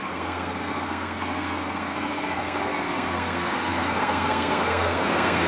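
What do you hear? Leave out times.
Northern Class 156 Super Sprinter diesel multiple unit pulling out and passing close by: its underfloor Cummins diesel engines working under power with a steady low drone and rumble.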